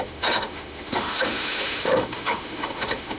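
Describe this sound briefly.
Irregular metal clinks, taps and scrapes as a rusty exhaust pipe, its flange and a donut gasket are worked up onto the exhaust manifold studs.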